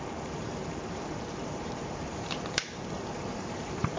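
Steady fizzing and bubbling of hydrogen rising from aluminum granules reacting with hot water and a catalytic carbon, with a few sharp clicks past the middle, the last one the loudest.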